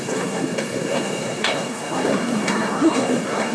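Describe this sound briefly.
A metal ladle stirring food that sizzles in a steel cooking pot, with several sharp clinks of the ladle against the pot.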